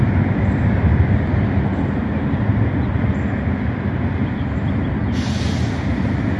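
Steady low rumble of a freight train in a railyard, with a short hiss of air from the air brakes about five seconds in.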